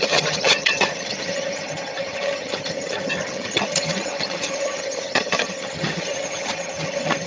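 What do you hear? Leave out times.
Electric rotisserie motor running with a steady hum as it turns the spit, with irregular sharp crackles and pops from the charcoal fire beneath.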